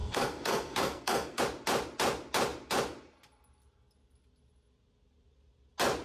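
Glock 17 Gen 5 9mm pistol fired in a quick string of nine shots, about three a second, each echoing in the indoor range, then one more single shot about three seconds later.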